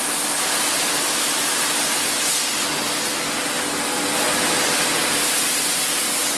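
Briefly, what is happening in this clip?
Factory machinery running: a loud, steady hiss over a steady hum.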